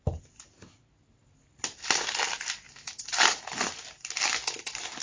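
Foil wrapper of a 2020 Bowman baseball card pack being torn open and crinkled. The crinkling starts about two seconds in, after a nearly silent start.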